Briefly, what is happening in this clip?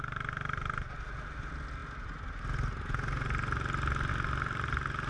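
Go-kart engine running hard on track, heard close up from a camera mounted on the kart.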